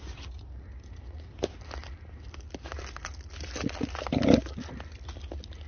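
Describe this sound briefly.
Koala's claws scratching and gripping eucalyptus bark as it climbs the tree trunk.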